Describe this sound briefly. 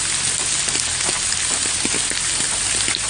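Steady rain falling, with a constant hiss and scattered sharp hits of individual drops striking nearby.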